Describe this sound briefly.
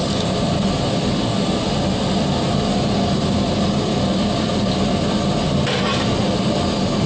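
Steady roar of a large aluminium pot of mutton biryani liquid at a rolling boil over the stove.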